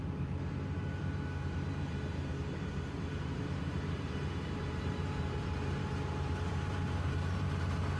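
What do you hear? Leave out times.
Kubota ER448 four-row, 48-horsepower combine harvester running while cutting rice: a steady machine drone with a low hum and thin steady whines, growing louder as the machine comes close.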